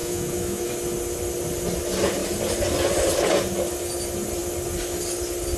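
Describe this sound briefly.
Steady mechanical hum of a large car repair shop.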